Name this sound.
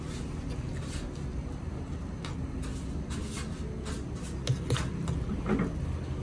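cutlery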